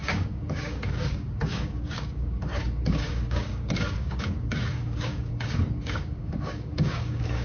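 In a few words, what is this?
stirring pan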